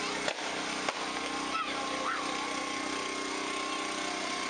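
An engine running at a steady speed, with faint crowd voices over it. Two sharp pops come within the first second or so.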